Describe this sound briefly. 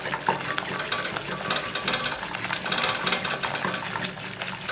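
A wooden stick stirring thick stinging-nettle (sisnu) purée in an aluminium pot, scraping and knocking against the pot sides.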